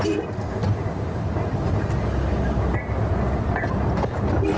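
Cable-hauled Great Orme Tramway car running past on its street track: a steady low rumble of wheels on rails, with a few sharp clicks and brief wheel squeals about a quarter second in and again near the end.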